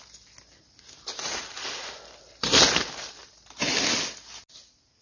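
Dry leaf litter and loose soil crunching and scraping on a forest floor: three rough scrapes about a second apart, the middle one loudest. The sound cuts off suddenly near the end.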